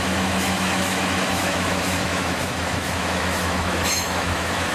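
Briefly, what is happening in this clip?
A Class 150 Sprinter diesel multiple unit runs past.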